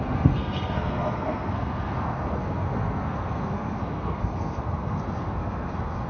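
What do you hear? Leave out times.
Outdoor street ambience: a steady traffic rumble with people's voices in the background, and a few brief clicks.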